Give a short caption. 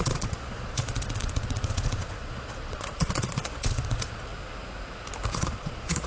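Computer keyboard being typed on: quick key clicks in short irregular bursts with pauses between.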